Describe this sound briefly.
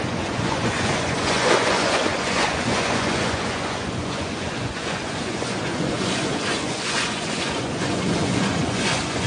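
Wind buffeting the microphone and water rushing past the hull of a sailing yacht running fast, about 7.6 knots in a 16 to 18 knot breeze.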